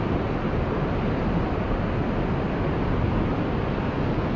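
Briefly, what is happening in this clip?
Steady rushing of river water pouring through a weir, with wind buffeting the microphone.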